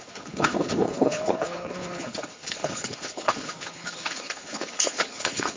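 Dairy cows: one long moo about half a second in, rising then falling in pitch over about two seconds, with scattered knocks of hooves on concrete as the herd walks.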